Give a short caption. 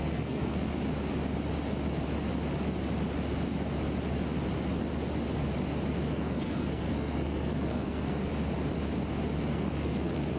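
Cessna 172's piston engine and propeller running steadily in flight, a loud unbroken drone.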